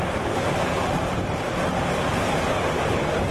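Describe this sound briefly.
Wind rushing on the microphone over choppy sea, a steady noise, with a boat engine's low hum underneath.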